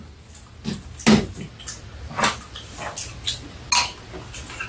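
Metal spoons and chopsticks knocking and scraping against ceramic bowls during a meal: a handful of short, separate clinks spread out, the loudest a little over a second in.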